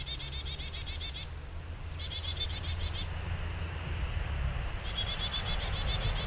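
A small bird's rapid trill, a fast run of identical high notes given three times: at the start, again about two seconds in, and a longer run from about five seconds in. A low rumble sits underneath.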